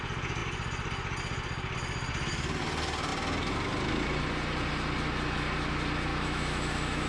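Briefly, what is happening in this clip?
Woodland Mills HM122 bandsaw mill running.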